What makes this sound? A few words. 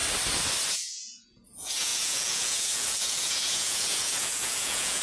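air blow gun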